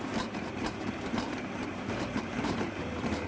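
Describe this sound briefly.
Electric stand mixer motor running steadily at a lowered speed, its dough hook kneading stiff pasta dough in a steel bowl, with a few light knocks.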